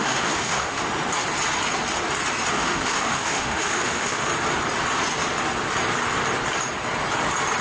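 Ultrasonic pharmaceutical bottle washing machine running: a steady mechanical rattle and hiss with small clicks and a faint high whine.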